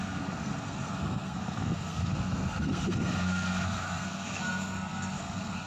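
Rice combine harvester's engine running with a steady drone while harvesting, with irregular low rumbles over it, strongest about three seconds in.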